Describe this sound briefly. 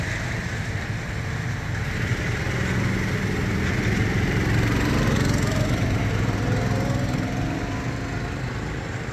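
Small gasoline go-kart engines running together in a steady drone.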